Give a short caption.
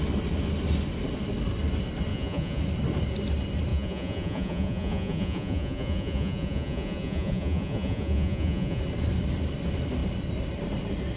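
Freight train of container wagons rolling past over a level crossing: a steady rumble throughout, heard from inside a car.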